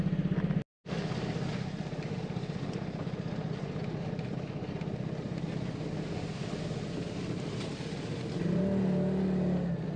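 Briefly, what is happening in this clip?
Off-road 4x4's engine running as it crawls slowly along a rough dirt trail.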